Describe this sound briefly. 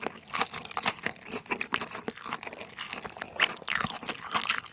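Crunching bites and chewing of a large Lotteria Jipai Taiwanese-style fried chicken cutlet, its crisp breading crackling close to the microphone.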